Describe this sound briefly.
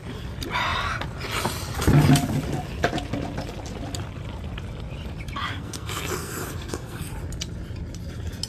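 Eating at a table: metal spoons clinking and scraping against bowls and a wok of soup.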